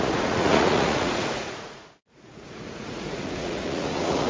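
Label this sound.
noise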